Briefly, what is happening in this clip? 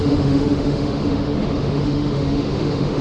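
E4 series MAX double-decker Shinkansen pulling into the platform at low speed: a loud, steady running noise of the passing cars with a low hum held through it.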